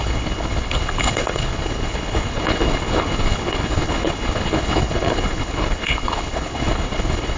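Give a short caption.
Close-miked eating sounds of someone chewing food taken by hand: soft wet chewing and mouth clicks, with crisp crunches between them.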